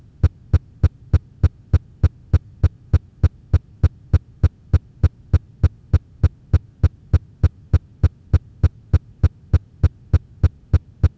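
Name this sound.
clicking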